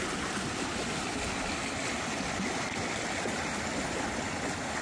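Tuttle Creek, a mountain creek running high after rain, rushing over rocks in a steady wash of water noise.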